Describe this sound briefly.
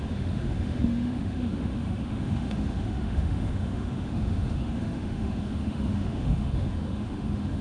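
A car driving, heard from inside the cabin: a steady low rumble of engine and road noise.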